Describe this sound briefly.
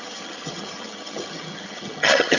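Felt-tip marker writing on flip-chart paper: faint scratchy strokes.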